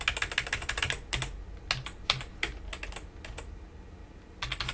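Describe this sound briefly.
Typing on a computer keyboard.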